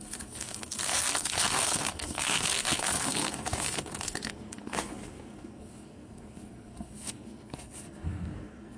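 The shiny wrapper of a 2014-15 Upper Deck Masterpieces hockey card pack being torn open and crinkled, starting about half a second in and lasting around four seconds. After that come a few light clicks as the cards are handled.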